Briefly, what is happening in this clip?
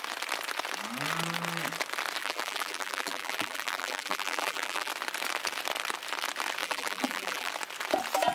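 Steady patter of light rain, a dense crackle of small drops.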